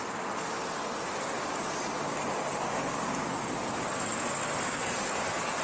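Steady traffic noise of a busy road, with cars and motorcycles passing close by. It gets a little louder about three and a half seconds in, when a thin high whine joins it.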